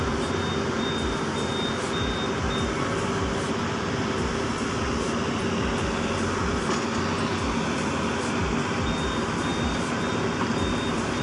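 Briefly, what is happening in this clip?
Yanmar ViO55 mini excavator's diesel engine running steadily under load as the machine works its way down off a truck bed.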